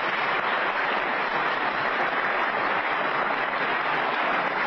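Audience applauding with steady, even clapping.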